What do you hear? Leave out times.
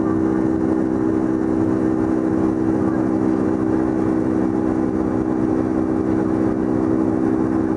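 Boeing 757-200's Pratt & Whitney PW2037 turbofan at climb thrust, heard inside the cabin over the wing: a loud, steady drone with several steady buzzsaw tones over it, the sign of fan blade tips running supersonic at high power.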